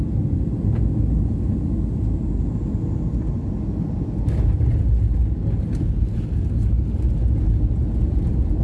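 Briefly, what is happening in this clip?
Cabin noise of a Boeing 737-900ER landing: a steady low rumble of engines and airflow.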